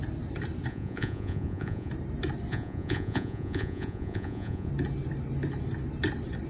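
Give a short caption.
A KME guided sharpener's stone carrier with oiled abrasive film being stroked back and forth along a knife edge. The strokes make small scraping clicks.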